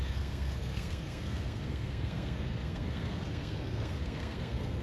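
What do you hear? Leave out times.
Steady low rumble of a boat under way on choppy harbour water, with water washing and wind buffeting the microphone.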